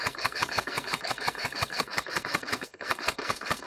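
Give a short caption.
Airsoft rifle firing a long full-auto burst: a rapid, steady string of shots that doesn't let up.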